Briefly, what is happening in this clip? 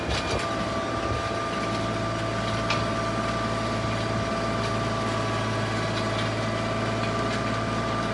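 Compact John Deere tractor running steadily under load while pulling a three-point groomer through arena dirt.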